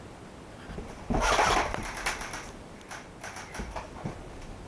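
Rustling and handling noise from clothing and gear close to the microphone, loudest about one and a half seconds in, with one sharp click just before the two-second mark and a few lighter taps and ticks after.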